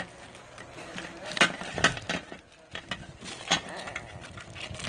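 Plastic makeup case and its clear plastic wrapping being handled: rustling with several sharp clicks and knocks of plastic, the loudest about one and a half seconds in and again near four seconds in.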